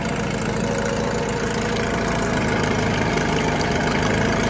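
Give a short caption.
Volvo Penta 7.5 hp four-stroke outboard, a Honda B75 twin, idling steadily in a test tank, its speed drifting slightly up and down.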